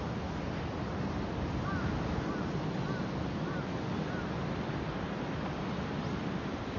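Surf breaking on a sandy beach: a steady rumbling wash of waves, with wind on the microphone. About one and a half seconds in, a faint run of five short chirps sounds over it.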